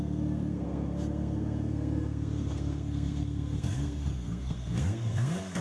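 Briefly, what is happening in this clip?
Turbocharged Honda K24 four-cylinder in a 2013 Civic Si revving hard through a burnout.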